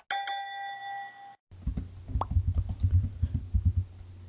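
A couple of clicks, then a short chime that fades over about a second. From just under two seconds in, rapid computer-keyboard typing follows, sped up.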